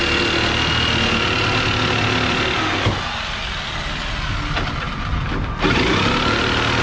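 A motor running steadily with a hum and a high whine; the sound thins out about three seconds in, with a few clicks, and comes back fully a couple of seconds later.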